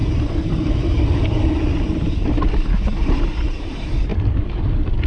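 Intense Sniper cross-country mountain bike rolling down loose, dusty dirt singletrack. The onboard camera mic picks up a steady, fairly quiet rumble of tyre noise and wind.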